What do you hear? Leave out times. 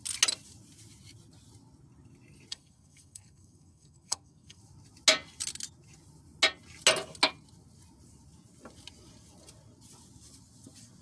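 Hand tools and metal parts clinking and rattling in irregular, scattered knocks, a few grouped into short rattles: wrench and socket work on the engine.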